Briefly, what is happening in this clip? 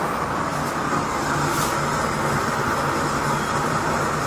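Waste-oil stove burner running with a steady rushing noise from its flame, with a faint low hum underneath.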